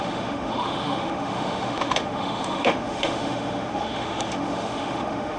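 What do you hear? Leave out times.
Utensil stirring chicken in a slow cooker crock, with a few sharp clicks of the spoon against the pot over a steady low hum.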